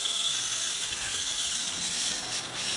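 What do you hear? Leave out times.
Arrma Infraction 6S RC car being driven hard on asphalt: a loud, high squeal that wavers up and down over and over as the tires slide and the motor speeds up and slows, over a steady rush of tire noise.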